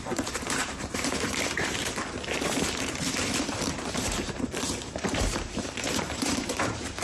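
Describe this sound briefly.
Crinkling and rustling handling noise, dense with small clicks, from a backpack and its plastic packaging being handled.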